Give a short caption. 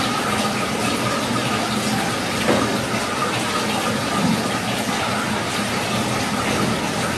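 Steady running water, an even rushing noise with a faint thin steady tone through it and a few soft clicks here and there.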